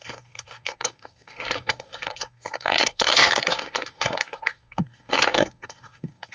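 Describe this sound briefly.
Foil trading-card pack wrappers of Panini Mosaic football cards being torn open and crinkled by hand, in repeated bursts with short pauses between packs.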